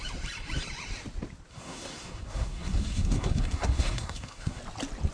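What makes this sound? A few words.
wind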